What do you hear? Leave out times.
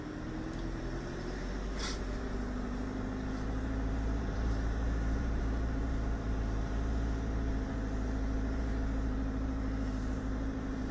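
Motorhome engine running, heard from inside the cab through a dashcam.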